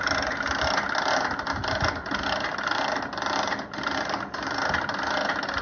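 Hand-cranked winch of a 70-year-old military telescoping tower trailer, its ratchet pawl clicking steadily as the cable draws the mast sections up, with brief breaks between runs of clicks.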